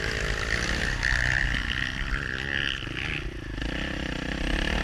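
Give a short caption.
KTM four-stroke single-cylinder dirt bike engine under hard riding, its pitch rising and falling over and over as the throttle opens and closes, with wind buffeting on the microphone.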